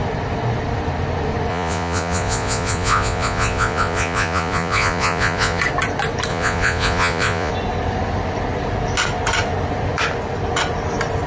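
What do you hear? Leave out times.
A fork beating eggs in a ceramic bowl.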